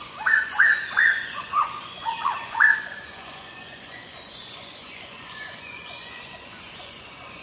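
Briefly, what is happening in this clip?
High insect-like buzzing with regular short chirps, like crickets.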